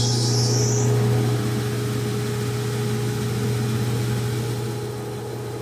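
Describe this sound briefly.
Rockwell Model 20 bandsaw running, with a steady motor hum.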